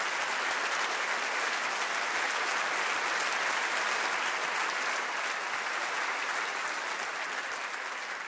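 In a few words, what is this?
audience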